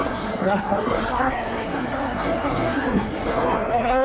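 Crowd of many people talking at once: a steady, dense chatter of overlapping voices, with no single voice standing out.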